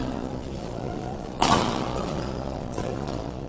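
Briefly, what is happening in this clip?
Badminton rackets striking the shuttlecock in a rally.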